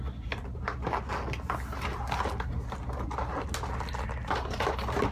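Cardboard keyboard packaging being handled and pried at: irregular scrapes, rustles and light knocks as a cable compartment is worked open.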